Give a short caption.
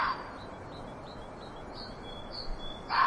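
Outdoor birdsong: a songbird's series of short high chirps and a long high note over steady background noise.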